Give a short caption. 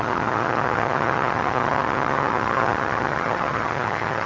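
Steady distant engine noise.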